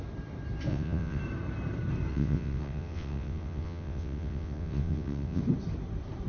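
Siemens Nexas electric suburban train running, heard from inside the carriage: a steady low rumble of wheels on track, with occasional clicks from the wheels over the rails. A faint high whine is heard for a couple of seconds about half a second in.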